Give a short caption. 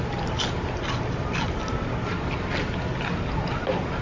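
Close-up mouth sounds of a person chewing fried onion rings: scattered wet clicks and smacks.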